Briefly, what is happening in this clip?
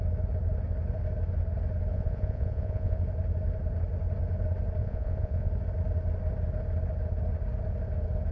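Alfa Romeo 1490 cc flat-four boxer engine of a Le Gallen LLG82 Group C racing car idling steadily, heard from on board the car.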